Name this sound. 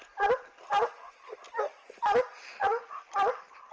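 dog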